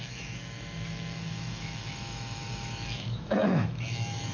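Cordless electric hair trimmer buzzing steadily as it edges the hairline around the ear and nape. About three and a half seconds in there is a brief, louder sound that falls in pitch.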